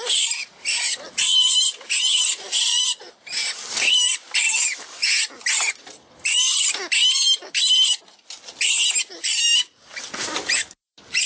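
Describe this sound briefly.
FoxPro rat and rodent distress call, used to lure foxes.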